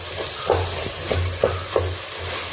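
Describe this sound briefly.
Wooden spatula stirring and scraping an onion-and-tomato masala frying in oil in a pan. The spatula knocks against the pan at irregular intervals over a steady sizzle.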